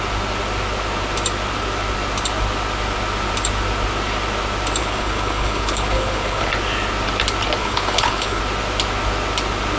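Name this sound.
computer mouse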